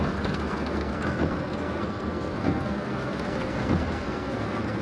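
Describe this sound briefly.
Heavy rain drumming on a moving car's windshield and body, heard from inside the cabin over the low drone of engine and tyres on a wet road. The windshield wipers sweep back and forth.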